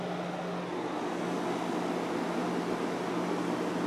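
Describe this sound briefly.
Fedders 7500 BTU window air conditioner running with its fan on high: a steady rush of air over the compressor's hum.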